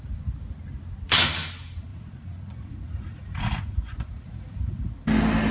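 A single shot from a Sumatra .25-calibre PCP air rifle fitted with a muzzle moderator: one sharp crack about a second in that dies away quickly. A softer brief noise follows a couple of seconds later, and a steady hiss sets in near the end.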